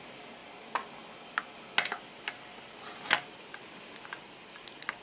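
Stainless steel bowl and silicone spatula knocking and tapping as a bowl of chocolate and butter is set over a pot of hot water and stirred. About a dozen sharp, scattered taps, the loudest about three seconds in.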